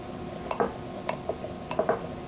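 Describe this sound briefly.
Wooden stirring stick clicking and scraping against a glass beaker as it stirs thick black glue and iron oxide mixture with borax solution added to make magnetic slime. The clicks are irregular and come in two spells.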